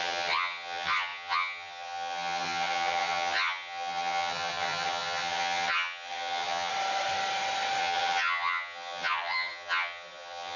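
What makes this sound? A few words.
leaf blower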